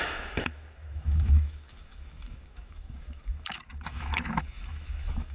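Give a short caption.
Footsteps on dry leaf litter and twigs in woodland.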